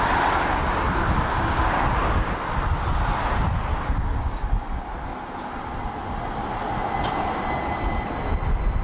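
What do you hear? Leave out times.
Street traffic passing, with a steady hiss of car tyres.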